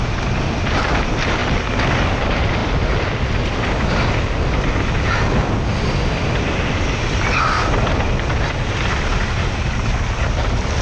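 Wind buffeting the microphone over the rattle and clatter of a mountain bike descending a rough trail at race speed.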